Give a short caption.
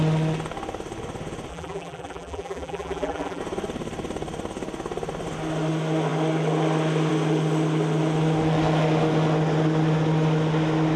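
Piasecki X-49A compound helicopter in flight: steady rotor and engine noise with a droning hum.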